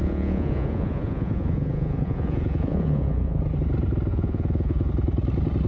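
Close-up dirt bike engine running steadily at low revs, with a regular low pulse.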